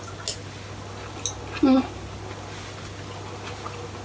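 Near-quiet kitchen with a faint steady hum, broken by a sharp click of a metal spoon on the ceramic serving bowl about half a second in and a brief hummed "mm" of tasting near two seconds.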